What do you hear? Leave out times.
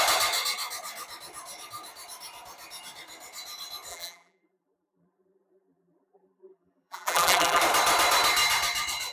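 Homemade compact power hammer, its belt-driven sledgehammer head pounding red-hot W2 steel on a railroad-rail anvil in a rapid, even run of blows, flattening a thick cleaver blank.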